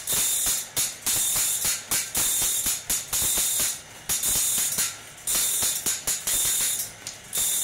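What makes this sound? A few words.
saw sharpener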